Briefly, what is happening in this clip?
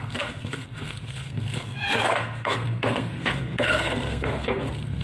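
Metal spatula scraping and knocking against a metal kadhai in quick, irregular strokes as besan and semolina are stirred and roasted in ghee, with sizzling of the ghee underneath.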